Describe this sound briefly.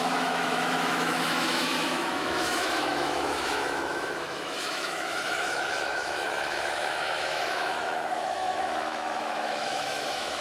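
Turbine engine and rotor of a scale model EC-145 helicopter in flight.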